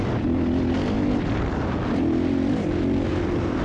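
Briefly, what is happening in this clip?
Kawasaki motocross bike engine running hard around a dirt track, its pitch rising and falling again and again as the throttle is opened and closed through the corners, jumps and gear changes.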